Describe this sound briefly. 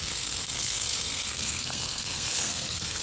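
Steady trickle of running water in a garden koi pond.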